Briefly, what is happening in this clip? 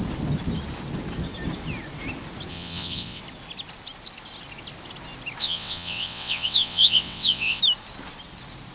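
Thunder rumbling over steady rain.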